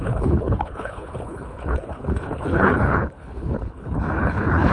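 Water splashing as a gaffed tuna thrashes at the surface beside the boat and is hoisted out, with the heaviest splashing about three seconds in. Wind buffets the microphone underneath.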